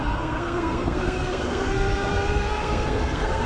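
Stock Sur-Ron Light Bee electric dirt bike's motor whining, its pitch rising slowly as the bike gathers speed, over a low rumble of wind and tyres.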